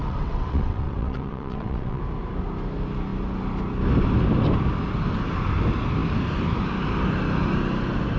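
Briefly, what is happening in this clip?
City street traffic.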